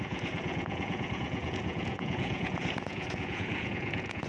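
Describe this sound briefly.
Outrigger fishing boat's engine running steadily while underway, a fast, even rumble, with water splashing along the outrigger.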